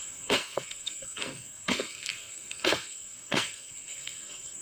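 Four sharp chops of a hand tool striking oil palm fruit bunches, over a steady high insect drone.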